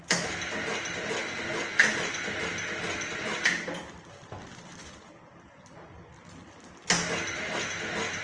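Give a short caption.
Semi-automatic sachet fill-and-seal machine running three cycles.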